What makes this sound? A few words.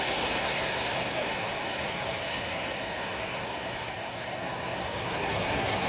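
sound effect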